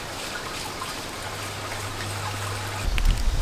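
Water being poured in a steady trickle, with a few low bumps about two and a half seconds in.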